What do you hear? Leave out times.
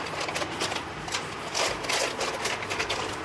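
Clicks and clatter of a food processor's plastic bowl and lid being handled and filled.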